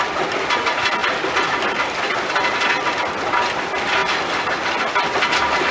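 Rock crushing plant running: a steady, noisy mechanical din with a constant rattle from the crusher and conveyors.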